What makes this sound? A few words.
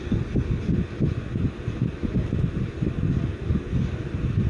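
rumble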